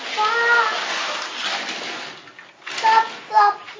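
A young child's wordless, high-pitched vocalizing: a drawn-out rise-and-fall call in the first second, then short squeaky sounds about three seconds in, with a hissy rustle between them.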